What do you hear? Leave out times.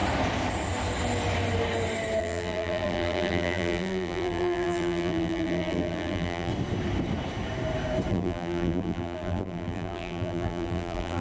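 Class 455 electric multiple unit running into the platform. Several whining tones fall slowly in pitch as the train slows, over steady wheel and rail noise.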